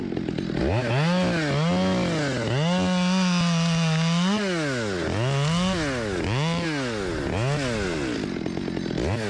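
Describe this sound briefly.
Chainsaw revved in repeated rising-and-falling bursts.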